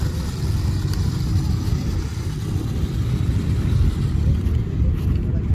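Wind buffeting the microphone outdoors, a rough, uneven low rumble throughout.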